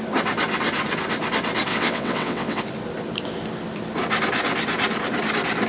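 Scratch-off lottery ticket ('20X The Cash') being scratched in quick back-and-forth strokes, in two spells of about two seconds each. The rasp is faint.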